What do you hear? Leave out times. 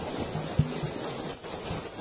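Heavy, continuous splashing of many fish thrashing and leaping in shallow water, crowded together inside a hauled-in seine net.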